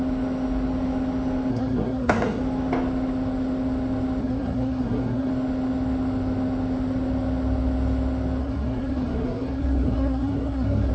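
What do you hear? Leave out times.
Yaskawa Motoman EA1900N dual-arm welding robots on a test run, moving without welding.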